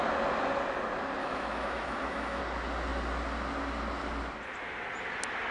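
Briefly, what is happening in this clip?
Jet airliner engine noise.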